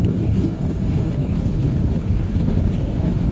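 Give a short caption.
Car cabin noise while driving on a rain-wet road: a steady low rumble of tyres and engine, with rain on the car.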